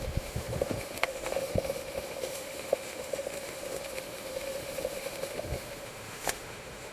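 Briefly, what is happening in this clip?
Water heating toward a boil in a metal water bottle set in a small twig campfire: a steady bubbling hiss, with a few sharp snaps from the burning twigs.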